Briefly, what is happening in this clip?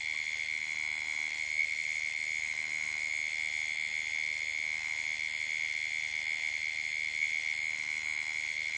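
Steady, high-pitched chorus of night-calling frogs and insects at a waterhole, an unbroken ringing drone.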